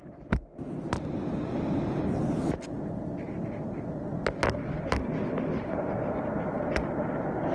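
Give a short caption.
Steady drone of a jet airliner's cabin in cruise: engine and airflow noise heard from a window seat.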